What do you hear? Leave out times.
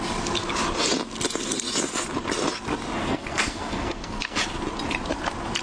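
Close-miked eating sounds.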